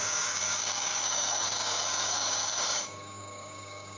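Dressing block held against the slowly turning wet grindstone of a Tormek T7 sharpener: a steady, high-pitched grinding hiss that stops sharply about three seconds in when the block is lifted off. This dresses the stone fine, to about 1,000 grit, for the final grinding stage.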